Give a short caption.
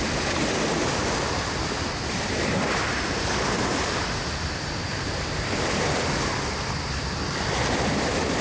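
Waves breaking and washing on a pebble beach.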